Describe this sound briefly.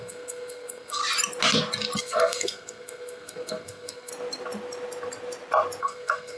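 Small watchmaking hand tools working on a chronograph movement: irregular light clicks and taps of metal on metal, with a few brief scrapes.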